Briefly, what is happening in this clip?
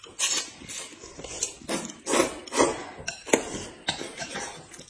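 Eating sounds close to the microphone: noodles slurped and chewed in a string of short, irregular slurps, with a metal spoon clinking against a glass cup now and then.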